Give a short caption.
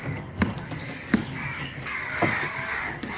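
Crows cawing repeatedly over a steady low engine drone.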